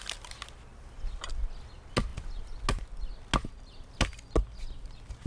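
A bark-covered log being split lengthwise with hand tools: light cracking of wood at first, then about six sharp blows on the wood at roughly one every half to three-quarters of a second, starting about one and a half seconds in.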